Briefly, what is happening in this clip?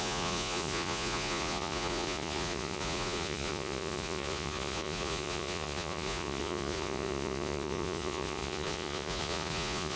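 Satake EVOLUTION optical colour sorter running full of popcorn: a steady dense rush and patter of kernels streaming down the chutes into the bucket, over a constant machine hum.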